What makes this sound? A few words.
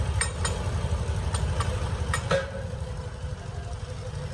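lathe chuck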